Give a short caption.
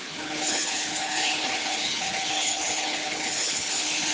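CNC profile machining center milling an aluminium profile: steady spindle and cutter tones over cutting noise and a constant hiss.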